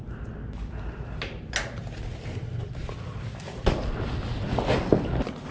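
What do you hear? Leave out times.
Footsteps, scuffing and scattered knocks and thuds of someone climbing through old machinery.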